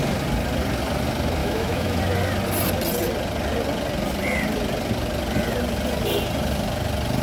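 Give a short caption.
Steady low running of an idling engine, with a few sharp knocks of a knife striking a wooden chopping board as tuna is cut into pieces, and background voices.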